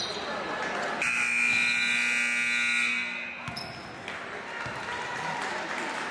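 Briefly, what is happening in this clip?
Gymnasium crowd noise with many overlapping voices and a basketball being bounced.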